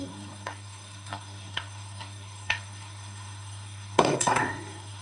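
Wooden spoon tapping and scraping against a plate about twice a second as cooked seafood is pushed off it into a frying pan, with a light sizzle over a steady hum. A loud clatter about three and a half seconds in as the plate is put down.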